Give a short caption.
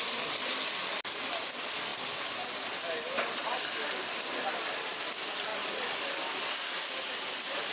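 Fish sizzling on a hot grill: a steady, dense hiss.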